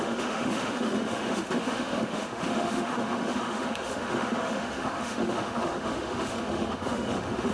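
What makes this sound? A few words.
ice auger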